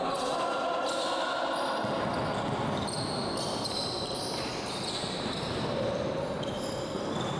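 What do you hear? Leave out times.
Indoor basketball game: a basketball bouncing on the court floor amid players' voices calling out, echoing in a large gym.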